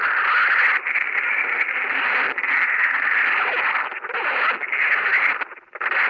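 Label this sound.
noise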